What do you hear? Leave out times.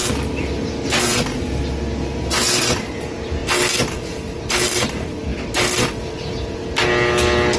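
Stick welder laying short stitch welds on a stainless steel tube frame.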